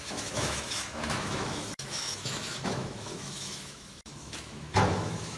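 Blue plastic crates loaded with durians scraping and knocking as they are slid through a wall hatch, with one loud thud about four and a half seconds in, over a steady background noise.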